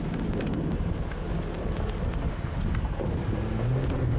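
A Jeep's engine running steadily at low speed, growing stronger about three and a half seconds in, with wind buffeting the microphone and scattered sharp ticks.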